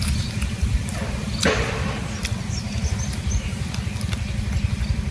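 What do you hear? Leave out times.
A steady low rumble with a person eating over it, chewing grilled pork bones.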